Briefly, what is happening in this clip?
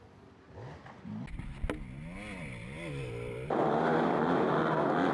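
Hard enduro dirt bike engines revving. One engine swells up and down in pitch.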